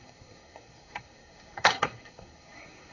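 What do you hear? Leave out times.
Scattered small clicks and taps from a Penn Clash II 2000 spinning reel's parts being screwed together and handled.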